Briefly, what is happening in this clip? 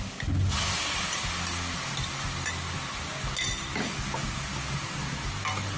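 A metal spatula scraping and clinking against a steel wok as pork, broccoli and carrots are stir-fried, over a steady sizzle of hot oil.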